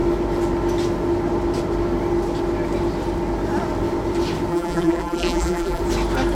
Soundscapes > Urban
Berlin - Metro Zoem 2
I recorded this while visiting Berlin in 2022 on a Zoom field recorder.
fieldrecorder, public-transport, traveling, berlin, germany